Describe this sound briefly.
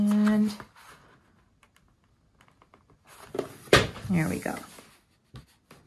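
Cardstock sheets handled by hand.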